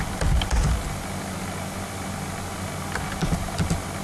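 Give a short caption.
Computer keyboard keys pressed a few times while letters are deleted.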